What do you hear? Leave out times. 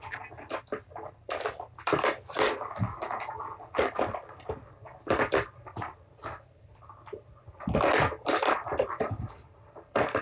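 Kittens batting the balls in a Tower of Tracks, a plastic ball-track cat toy: irregular sharp clacks and knocks of plastic, with short rattling stretches between them.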